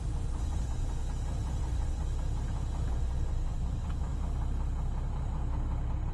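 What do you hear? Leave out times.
Dump truck engine idling, heard from inside the cab while it warms up.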